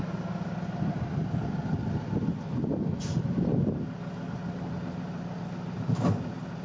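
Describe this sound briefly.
A vehicle engine running steadily, its low hum stepping down and back up in pitch a few times, with scattered sharp clicks and knocks.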